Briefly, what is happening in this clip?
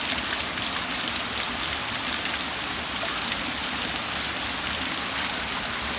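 Shallow rocky stream flowing, a steady rush of water.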